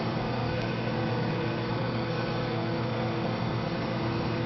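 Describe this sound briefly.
Steady electrical hum: several constant tones over a faint hiss, unchanging throughout.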